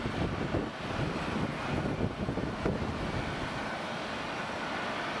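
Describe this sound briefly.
Jet engines of a Boeing 767-200 freighter landing and rolling out on the runway.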